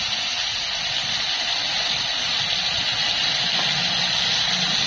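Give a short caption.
Prawns sizzling in hot oil in a non-stick wok as they are stirred with a wooden spatula: a brief, quick fry meant to keep them soft.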